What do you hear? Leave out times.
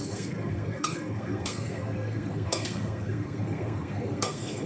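Metal spatula scraping and clinking against a stainless steel wok as noodles and vegetables are stir-fried.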